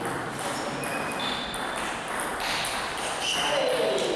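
Table tennis rally: the ball clicking off the bats and the table in quick succession. A short falling squeal comes near the end.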